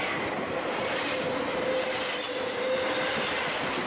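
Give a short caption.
Intermodal freight train of truck trailers on flatcars rolling past fast, its wheels clicking over the rail joints in a steady rhythm, with a steady squealing tone from the wheels.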